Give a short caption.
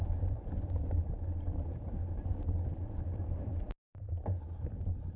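Steady wind buffeting the microphone and the low rumble of a mountain bike riding over rough ground.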